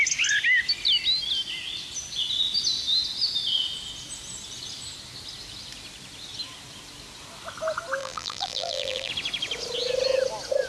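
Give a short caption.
Several wild birds singing over one another in a chorus of chirps, trills and quick repeated notes.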